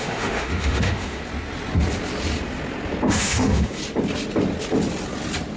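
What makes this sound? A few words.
angle grinder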